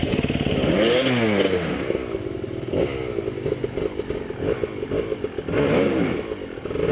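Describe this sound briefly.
Enduro motorcycle engines.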